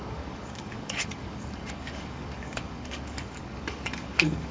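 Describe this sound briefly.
Scattered sharp clicks and crinkles of fingers picking at the tape and wrapping on a small gold gift box.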